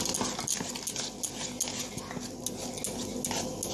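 A mixing utensil clicks against the side of a stainless steel bowl about two to three times a second as a thick semolina and curd batter is stirred to work in baking soda and water.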